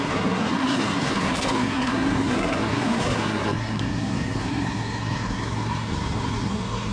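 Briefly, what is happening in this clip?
Petrol lawn mower running steadily while mowing grass.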